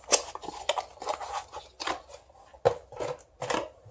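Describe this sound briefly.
Small cardboard parts box handled and opened by gloved hands.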